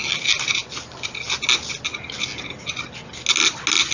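Seam binding ribbon being drawn by hand through woven upholstery fabric: a faint, scratchy rubbing in short irregular strokes, with two louder swishes near the end.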